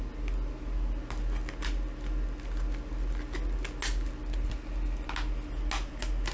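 A handful of light plastic clicks and taps from handling a 4K UHD Blu-ray disc and its case, the loudest about three and a half and five and a half seconds in, over a faint steady hum.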